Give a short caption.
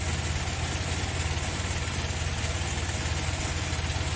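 Band sawmill running, its blade sawing lengthwise through a teak log.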